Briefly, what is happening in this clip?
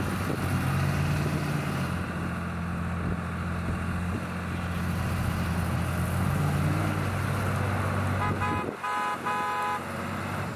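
Engines of an armored Chevrolet Suburban and a Dodge Ram 2500 Cummins diesel pickup running hard under load in a tug-of-war, with wheels spinning in the dirt.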